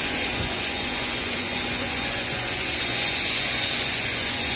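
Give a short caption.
Steady industrial roar of a petrochemical plant, with a low hum running through it and no single impacts.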